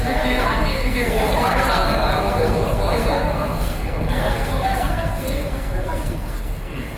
Funeral, Taoist chanting, Zoom H4n+ Soundman OKM II
台中市, 中華民國